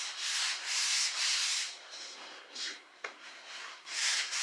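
Drywall joint compound being sanded by hand in a series of scratchy back-and-forth strokes, the final touch-up sanding before paint. A few long strokes come in the first two seconds, then two short ones, a lull, and the strokes resume near the end.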